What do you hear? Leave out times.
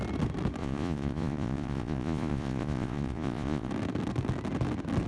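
Fireworks display in full barrage: a rapid, unbroken run of aerial shell bursts and crackle that merges into a dense rumble.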